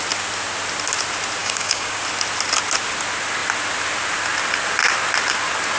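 A hamster nibbling and cracking seeds: faint, irregular little clicks, the loudest coming in a quick cluster about five seconds in.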